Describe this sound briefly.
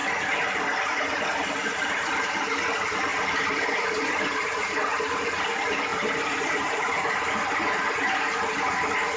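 Steel hammer mill, belt-driven by an electric motor, running at a steady speed while grinding grain into flour. It makes a loud, even mechanical whirr with several steady tones and a high hiss, unchanged throughout.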